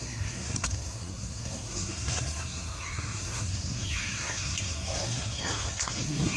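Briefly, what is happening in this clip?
Outdoor ambience: a steady low rumble.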